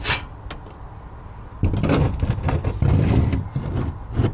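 Machete blade hacking and scraping grapevine shoots off the aluminium edge of a corrugated roof panel: a few sharp knocks, two rough scraping strokes about two and three seconds in, then a couple more knocks near the end.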